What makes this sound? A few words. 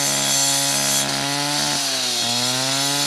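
cut-off saw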